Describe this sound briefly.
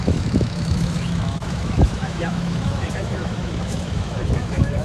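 Steady low engine drone of heavy construction machinery, with faint voices in the background and a few light knocks.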